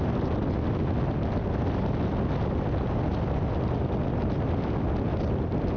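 Loud, steady wind rumble on the microphone.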